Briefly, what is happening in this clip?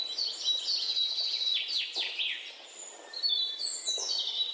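Birds chirping and singing.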